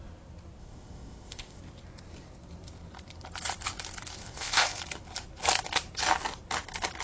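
Baseball card pack wrapper crinkling and cards rustling in the hands as the next pack is opened: a run of short crackles beginning about three seconds in and lasting about four seconds.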